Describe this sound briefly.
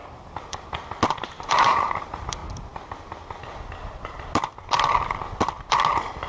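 Paintball markers firing during a game: sharp single pops spread irregularly, a few of them in quick pairs.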